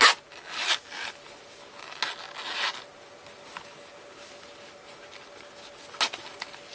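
Metal Riri zipper on a bridle-leather zip-around wallet being drawn open in two short rasping runs, with a few sharp clicks as the wallet is handled.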